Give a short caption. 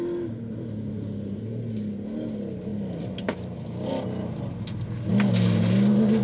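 Cross-country rally car engines accelerating and revving hard through gear changes as several cars pass one after another, with the sound changing abruptly between passes.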